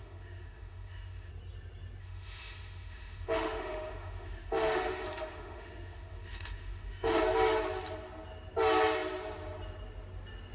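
Approaching diesel locomotives sounding a multi-note chime horn in four long blasts, starting about three and a half seconds in, over the steady low rumble of the engines.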